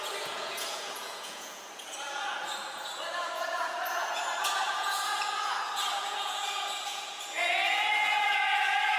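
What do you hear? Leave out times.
Basketball being dribbled and bouncing on a wooden court during play, with players' voices calling out, echoing in a large gym hall.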